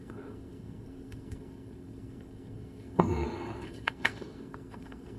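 Metal handling sounds from a pocket-watch case being unscrewed by hand. About two and a half seconds in there is a sudden short rasp, then a few sharp clicks.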